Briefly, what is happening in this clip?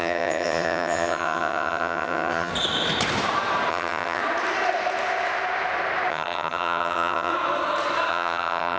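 Futsal ball being kicked and bouncing on a wooden sports-hall floor amid indistinct players' voices, all echoing in the large hall.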